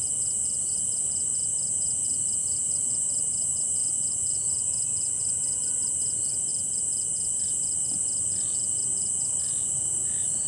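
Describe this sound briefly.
Chorus of crickets and other night insects: a steady high-pitched trill, with other calls pulsing rapidly and evenly alongside it and a fainter steady tone lower down.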